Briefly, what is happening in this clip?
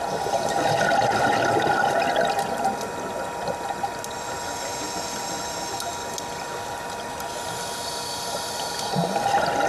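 Scuba regulator exhaust bubbles as a diver breathes out underwater.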